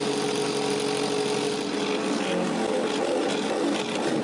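Bench drill press running, its bit boring a hole into a pine board. The machine sound cuts in abruptly about half a second in, after near silence, and then holds steady.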